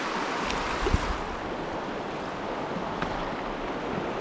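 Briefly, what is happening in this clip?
Rocky river rushing over shallow rapids, a steady hiss of running water.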